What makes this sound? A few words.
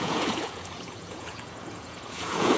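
waves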